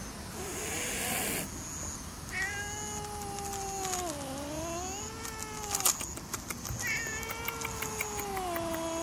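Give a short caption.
Tabby stray cat yowling a drawn-out warning at a person.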